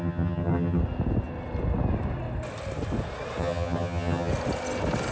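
Bobcat compact track loader's diesel engine running under load as the machine pushes dirt and debris with its bucket, with frequent clanks and scrapes from the bucket, tracks and debris.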